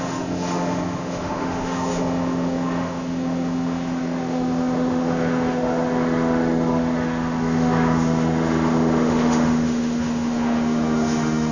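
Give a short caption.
An aeroplane flying over.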